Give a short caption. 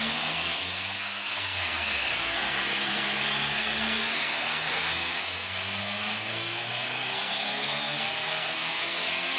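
Turbocharged 2.2L Ecotec inline-four in a Pontiac Sunfire GT running under load on a chassis dyno, the front wheels spinning on the roller. The engine pitch climbs and falls several times.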